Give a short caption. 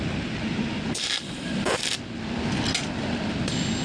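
Light metallic clinks and scrapes of stainless-steel square tubing and a welding earth clamp being handled on a concrete floor.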